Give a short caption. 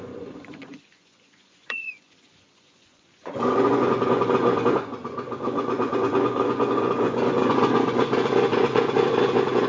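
1995 Johnson 50 HP two-stroke outboard running, its pitch rising and falling a few times as the throttle is worked.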